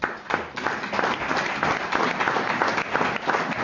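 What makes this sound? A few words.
audience applause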